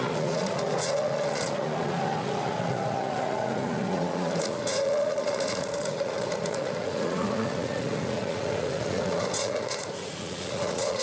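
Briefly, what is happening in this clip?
Several GT race cars' engines running at idle in the pit lane, with repeated throttle blips that rise and fall in pitch, waiting for the pit lane to open.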